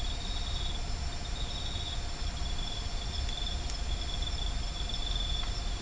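Crickets and other night insects chirring steadily in fast, pulsing trills, with a steady lower-pitched drone and a low rumble underneath.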